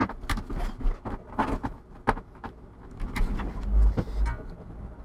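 Handling noises as equipment on the desk is moved and set up: a quick run of sharp clicks and knocks, then low bumps and rubbing about two and a half seconds in.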